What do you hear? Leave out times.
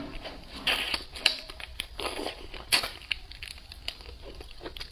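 Close-miked chewing and biting of spicy braised food with chopsticks: a dense, irregular run of wet mouth clicks, smacks and crunches.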